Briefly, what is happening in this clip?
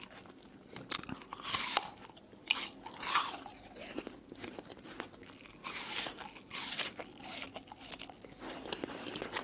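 Crisp crunching bites of a red apple and chewing between them, close to the microphone, as the apple is eaten down around its core.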